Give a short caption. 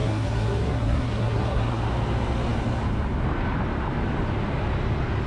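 Steady city street traffic heard from a moving bike: the engines of motorbikes and cars mixed with road noise.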